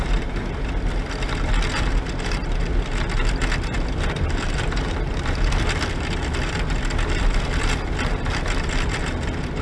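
Inside a vehicle's cab on a dirt road: steady engine drone and low tyre rumble, with irregular knocks and rattles as it goes over bumps.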